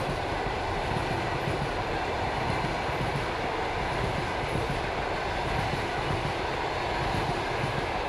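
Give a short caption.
A passenger express hauled by two EP1M electric locomotives approaches and passes.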